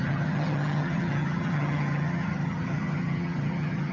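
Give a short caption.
A Toro zero-turn riding mower's engine runs steadily under load while mowing over fallen leaves.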